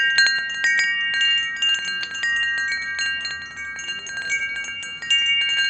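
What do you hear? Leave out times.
Wind chimes ringing, struck irregularly in clusters.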